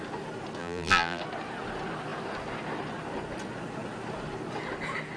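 Popcorn kernels beginning to pop in hot oil in a clear-domed popcorn popper: one loud, sharp pop about half a second in and another near the end, over a steady sizzle.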